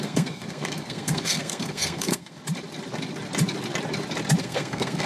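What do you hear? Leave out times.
Majestic hit-and-miss engine running: a rapid clatter of clicks from its valve gear and mechanism.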